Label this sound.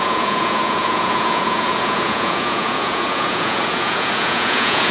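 model jet turbine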